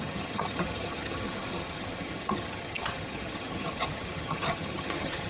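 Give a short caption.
About a dozen short, sharp clicks at irregular intervals over a faint steady hiss.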